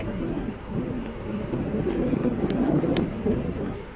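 Wind buffeting the camcorder microphone: a low, rough rumble that swells into a stronger gust about two to three seconds in, with a few faint clicks.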